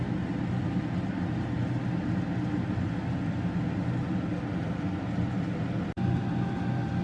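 Steady low hum and rush of kitchen cooking noise as food cooks on the hob. It breaks off for an instant about six seconds in, and a faint steady whine joins after that.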